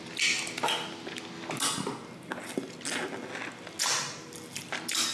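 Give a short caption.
Close-miked mouth sounds of eating glazed pork ribs.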